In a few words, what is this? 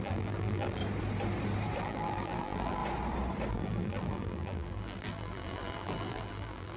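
lathe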